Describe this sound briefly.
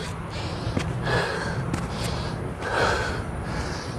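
Heavy, laboured breathing of a man out of breath from climbing a long flight of steep outdoor stairs.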